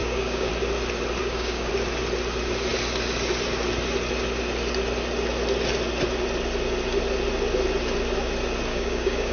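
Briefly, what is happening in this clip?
Steady mechanical hum of aquarium equipment, a constant drone with a few fixed tones and no change in level.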